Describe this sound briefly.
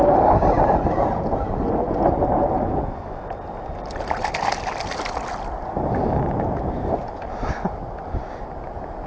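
Choppy sea water sloshing and gurgling against a kayak hull, with wind buffeting the microphone.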